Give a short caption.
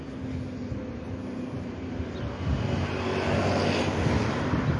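Single-deck London bus engine running as the bus pulls in to the stop.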